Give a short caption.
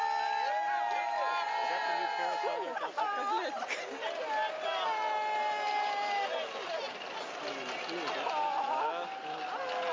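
A crowd of many people talking and calling out over one another, no single voice clear.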